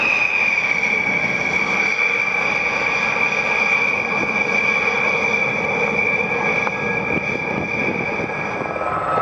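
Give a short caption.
Dassault Rafale fighters' twin M88 turbofans whining steadily at taxi power.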